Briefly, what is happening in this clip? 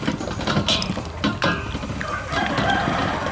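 Duck eggs being washed by hand in a stainless steel bowl of water: splashing and sloshing, with many small clicks. A rooster crows in the background.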